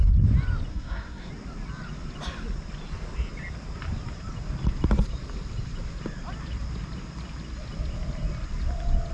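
Outdoor animal calls: many short, high chirps repeating throughout. There is a loud low thump just under half a second in and a few sharp knocks around four and a half seconds in.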